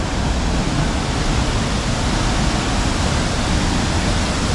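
Tegenungan Waterfall's water falling, heard close up as a steady, loud, even rush of noise.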